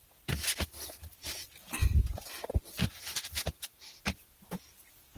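Handling noises from a pair of resoled Birkenstock clogs being turned over and set down on a workbench mat: a series of soft knocks and taps, the loudest a dull thump about one and a half seconds in.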